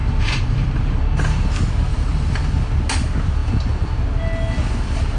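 Interior noise of a bus on the move: a steady low rumble of engine and road, with one sharp click or rattle a little over two and a half seconds in.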